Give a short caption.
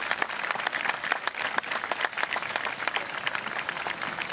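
Crowd applauding, a dense and steady clapping that does not let up.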